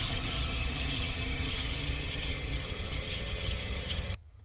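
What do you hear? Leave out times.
Motorcycle engine running under way.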